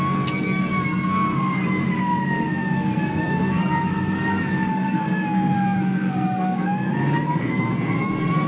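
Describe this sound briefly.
Fire engine siren wailing in slow rises and falls over loud engine and road rumble, heard from inside the truck's cab.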